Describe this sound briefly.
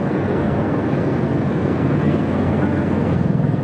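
A Marine Corps CH-53E Super Stallion heavy-lift helicopter flying low overhead, its rotor and turbine engines running loud and steady, with a rapid rotor beat.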